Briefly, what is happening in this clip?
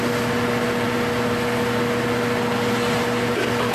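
Over-the-range microwave oven running with a steady hum while it heats a bowl of chili.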